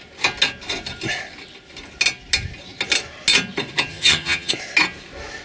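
A steel chisel prying and scraping at the spring clip on a front brake caliper, making a run of irregular metallic clicks and scrapes.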